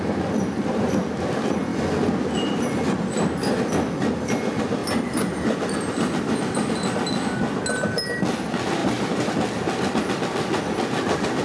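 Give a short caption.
Snare drums of a marching drum corps played in a fast, continuous clatter of beats.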